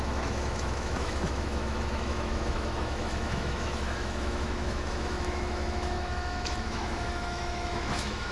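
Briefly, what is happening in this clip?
A vehicle engine running steadily with a low drone.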